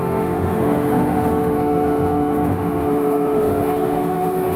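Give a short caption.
Energreen ILF S1500 self-propelled verge mower running while cutting: a steady diesel and hydraulic drone with several steady tones, driving the boom-mounted flail mowing head.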